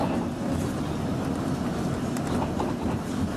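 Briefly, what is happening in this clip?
Steady low rumble of a city bus's engine and tyres heard from inside the cabin while it drives, with a few faint clicks and rattles.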